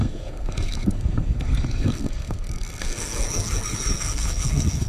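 Shimano Sedona C5000 spinning reel being cranked under the load of a hooked fish: the reel's gears whir steadily, and a higher whine joins in from about three seconds in, over a low rumble.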